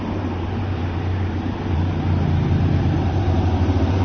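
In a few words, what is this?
truck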